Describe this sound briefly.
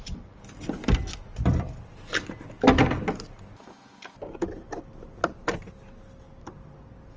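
Hands handling and fitting the plastic door and interior trim of a Jeep Wrangler.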